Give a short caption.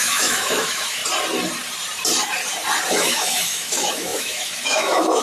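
Chicken pieces sizzling in hot oil in a kadhai.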